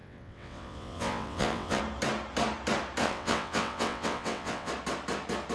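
Hammer blows on the steel edge of a 1932 Ford fender, a quick steady run of about four strikes a second that starts about half a second in and speeds up slightly toward the end.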